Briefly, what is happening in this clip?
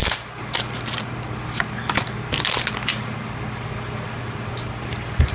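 Foil booster-pack wrapper crinkling and trading cards being pulled out and handled, in scattered sharp crackles.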